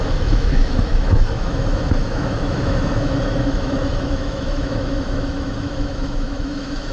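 Small motorbike engine running steadily at cruising speed, a level hum under wind and road noise, with a couple of light bumps in the first few seconds.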